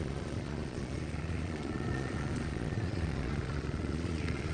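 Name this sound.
engine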